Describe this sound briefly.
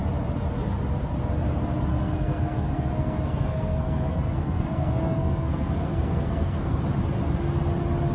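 Interior sound of a Scania L94UB bus on the move: a steady low rumble from the rear-mounted diesel engine and road, with a whine from the ZF automatic gearbox slowly rising in pitch.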